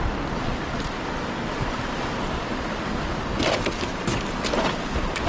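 Fast mountain river rushing steadily. From about halfway there are several sharp scuffs and knocks of footsteps on rock, the loudest just past halfway.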